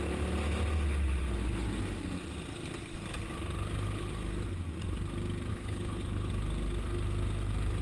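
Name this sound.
go-kart engine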